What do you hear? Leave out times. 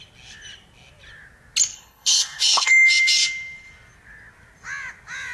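Black francolin calling.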